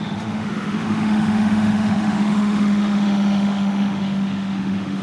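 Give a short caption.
Road traffic going by: several vehicles pass one after another, each swelling and fading.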